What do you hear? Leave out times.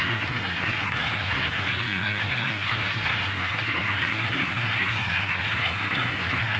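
Steady roaring rumble of a nuclear explosion, an even wash of noise with a low hum beneath, unchanging throughout.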